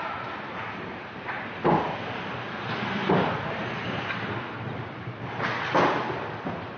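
Ice hockey play: three sharp, echoing knocks of puck and sticks, about two seconds in, after three and a half seconds and at six seconds, over a steady background hiss.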